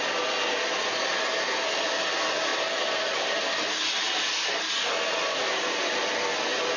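Pink handheld hair dryer blowing on long hair: a steady rush of air over a motor hum, which dips briefly about four and a half seconds in.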